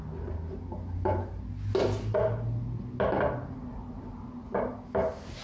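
Metal clutch cover knocking and clicking against the engine case as it is pressed into place by hand: a series of short separate knocks over a low steady hum.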